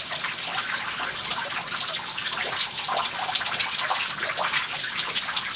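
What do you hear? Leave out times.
Water dripping in a cave: many quick drops falling over a steady trickle of running water.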